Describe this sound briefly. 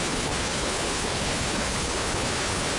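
Steady, even hiss of room tone and recording noise, with no distinct sounds in it.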